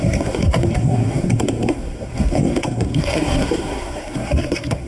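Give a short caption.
Water slapping and lapping against the hull of a small drifting boat.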